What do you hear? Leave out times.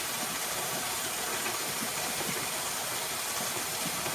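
A steady, even hiss, with occasional faint clicks and taps of fingers picking the soft bones out of canned salmon in a stainless steel bowl.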